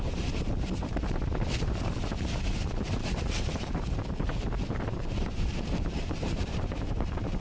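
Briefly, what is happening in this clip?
Pakistan Express passenger train running at speed, heard from on board at an open door or window: a steady rumble of wheels on the track under heavy wind noise on the microphone.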